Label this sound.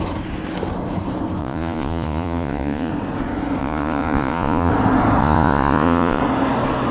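airplane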